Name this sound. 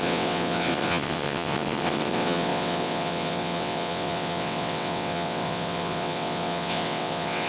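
forging hammer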